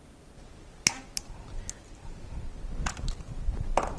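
Cutters snipping off the tails of plastic zip ties: a few sharp snips, two about a second in and two more around three and four seconds in.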